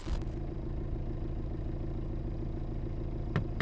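Car engine running steadily, heard as a low even hum from inside the cabin, with two quick sharp clicks close together near the end.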